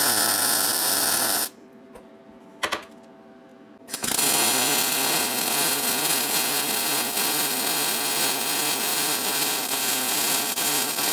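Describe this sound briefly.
MIG welder arc crackling as a steel repair plate is skip welded and plug welded to a truck frame.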